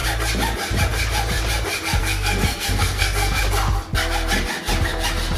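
Hand fretsaw cutting a curved slot through thin plywood in quick, even back-and-forth strokes, with a short break about two-thirds of the way through before the sawing resumes.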